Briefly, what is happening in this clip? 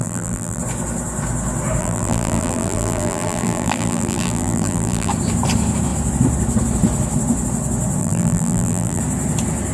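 Steady high-pitched drone of insects over the low rumble of a car, heard from inside the cabin.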